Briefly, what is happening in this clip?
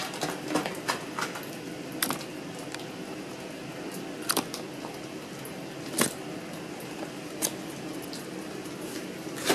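Young fox squirrel gnawing and cracking a nut.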